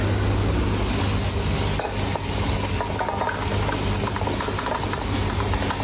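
Marinated chicken pieces being scraped off a steel tray with a metal slotted spoon into a pot of hot masala, sizzling, with repeated scrapes and clinks of the spoon on the steel, over a steady low hum.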